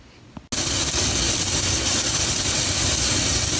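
Shower water spraying: a steady hiss that starts abruptly about half a second in.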